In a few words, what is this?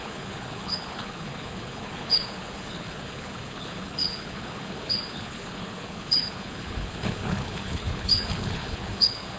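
animal chirps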